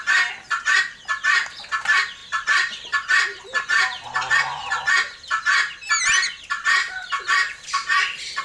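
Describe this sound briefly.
Bird calls.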